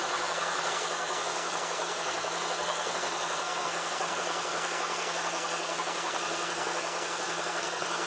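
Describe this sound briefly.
Kubota ARN460 combine harvester running while its unloading auger pours threshed rice into a wooden grain box: a steady engine hum under a loud, even hiss of grain rushing from the spout.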